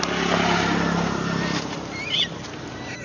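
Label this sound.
vehicle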